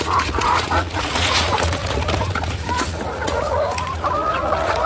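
A flock of hens clucking, many short overlapping calls, with a few scattered sharp clicks.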